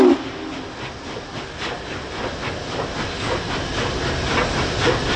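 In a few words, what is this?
steam locomotive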